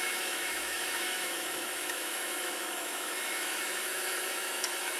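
Electric meat grinder running steadily, its motor driving the auger that pushes black currants through a coarse grinding plate.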